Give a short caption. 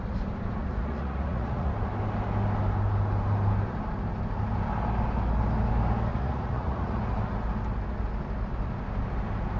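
Traffic at a busy intersection.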